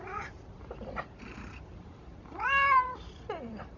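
A cat meowing: a faint short call just after the start, then a loud drawn-out meow about two and a half seconds in, followed at once by a shorter meow that falls in pitch.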